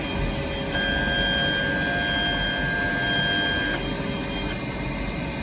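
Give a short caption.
3D printer running with a steady fan hum.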